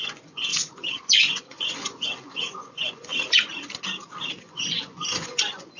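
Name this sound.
budgerigar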